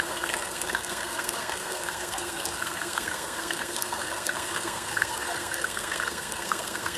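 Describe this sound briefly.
Water running steadily at a micro-hydro stream intake.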